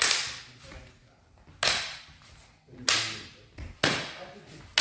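Training klewang sabres and carbines clashing in cut-and-parry exchanges: five sharp hits about a second apart, each ringing out in the hall's echo.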